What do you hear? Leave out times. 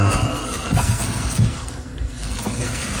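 Leafy plant stems rustling and scraping against a plastic container as they are pushed down by hand, with scattered small knocks.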